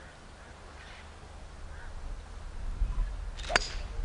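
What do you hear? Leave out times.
Golf iron striking the ball off the turf.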